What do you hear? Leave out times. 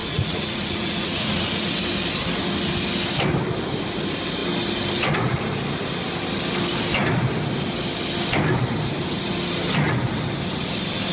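Forging hammer at work.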